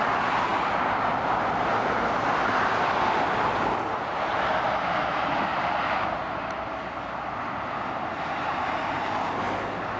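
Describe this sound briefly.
Road traffic on a dual carriageway: lorries and cars passing, a continuous tyre and engine noise that swells as each heavy vehicle goes by and eases between them.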